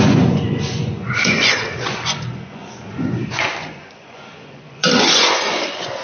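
A plastic ladle scraping and knocking against a ceramic plate as tomato-sauced fried fish and sauce are spooned onto it, in several separate strokes with a sharp click about three and a half seconds in and a louder rubbing noise about five seconds in.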